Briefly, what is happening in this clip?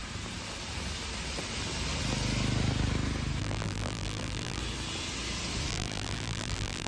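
Heavy rain falling steadily, with traffic driving on a wet road.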